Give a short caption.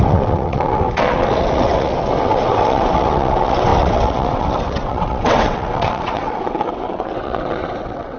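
Skateboard wheels rolling on smooth concrete, a steady rolling roar.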